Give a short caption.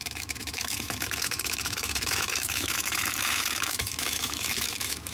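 Cardboard packaging scraping and rustling, with many small plastic clicks, as a toy RC side-by-side is worked loose from its cardboard tray.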